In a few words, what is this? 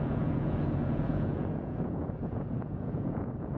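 ship engine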